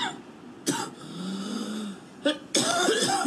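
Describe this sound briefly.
A woman's smoker's cough.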